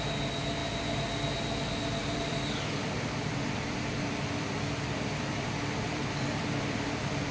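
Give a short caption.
Steady hum of CNC machining-centre machinery, with several steady tones.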